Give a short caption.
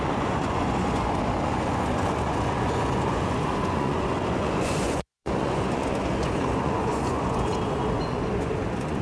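Hitachi EX15-1 mini excavator's diesel engine running steadily under load while the arm digs dirt.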